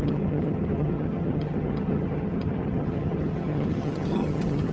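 Steady road and engine noise inside a moving car's cabin.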